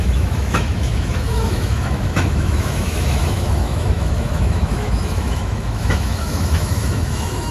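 Freight train boxcars rolling past: a steady low rumble of steel wheels on rail, with a few sharp clicks and clanks scattered through it.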